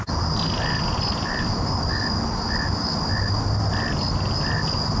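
Insects calling: a steady high trill with a lower chirp repeating about twice a second, over a low rumble.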